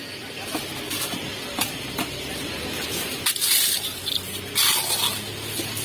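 A street-food vendor's hand crushing a crisp topping over plates of chaat, two short crunching crackles about three and a half and four and a half seconds in. Just before the first there is a sharp clink of a utensil, and small clicks of spoons and dishes run through.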